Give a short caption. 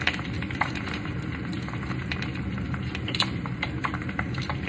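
An egg frying in a pan: a steady sizzle with scattered small pops throughout.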